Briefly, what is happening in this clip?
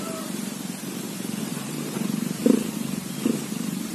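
Mother cat purring steadily and softly while nursing her newborn kittens, with a few brief soft bumps.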